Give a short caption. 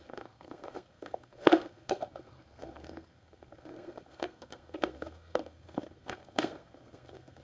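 Toy packaging of plastic and cardboard being pulled and worked at by hand: irregular crinkling, crackling and sharp clicks.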